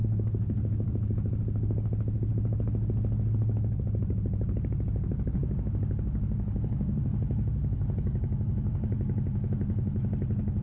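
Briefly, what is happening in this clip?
Albin Vega sailboat's inboard engine running steadily, a low even throb, pushing the boat along under power.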